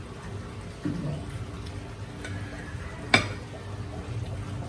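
Small eating noises over a steady background hiss, with one sharp clink of a metal spoon against a plate about three seconds in.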